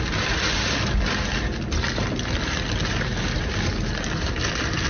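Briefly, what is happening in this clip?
Plastic carrier bag rustling and crinkling as it is handled, with scattered sharp clicks.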